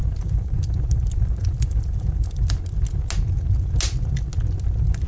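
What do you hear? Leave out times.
Wood fire crackling, with irregular sharp pops over a steady low rumble.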